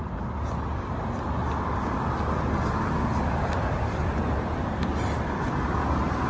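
Road traffic noise, swelling gradually over several seconds as a vehicle passes.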